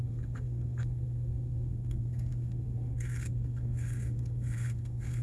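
Small metal clicks and a few short scraping sounds from hands and tools working on a cuckoo clock movement's brass plates and parts, bunched about halfway through, over a steady low hum.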